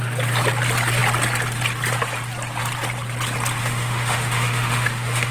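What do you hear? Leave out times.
Twin-tub washing machine's wash tub agitating a load of laundry: a steady motor hum under churning, splashing soapy water.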